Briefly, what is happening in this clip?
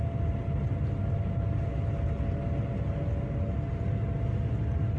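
Inside the cabin of a Boeing 787-9 climbing out after takeoff: the steady low roar of its GEnx-1B engines and the rushing air.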